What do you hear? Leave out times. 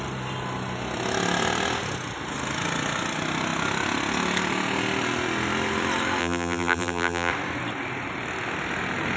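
Busy road traffic passing: car, truck and motorcycle engines with tyre noise on the road surface.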